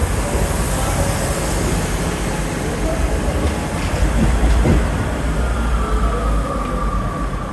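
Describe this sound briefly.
Four-car diesel multiple unit, a Class 158 and a Class 156, pulling away past the platform: underfloor diesel engines running with a deep rumble and wheels rolling over the rails.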